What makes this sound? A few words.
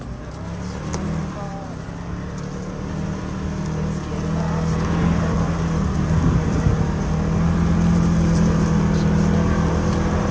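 UTV engine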